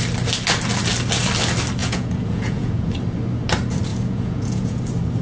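Rustling and light clicking of packaging and small accessories being handled: plastic bags, paper inserts and small plastic parts. It is busiest in the first two seconds, then only a few separate ticks.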